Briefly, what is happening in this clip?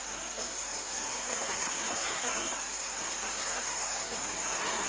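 Evening nature ambience: a steady high-pitched insect trill over a constant rushing hiss.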